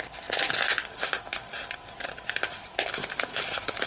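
Origami paper being folded and creased by hand: an irregular run of short crinkles and crackles as a flap is pressed flat against an edge.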